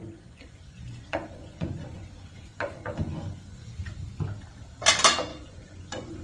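A slotted metal skimmer knocking and scraping against a frying pan while it lifts fried pastries out of the oil. The knocks are scattered, with a louder clatter about five seconds in.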